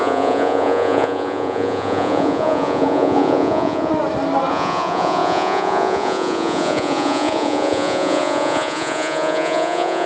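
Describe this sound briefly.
Inline-four superbike engines running at racing speed around the circuit, several at once, their pitch rising and falling as the bikes accelerate and brake through the gears.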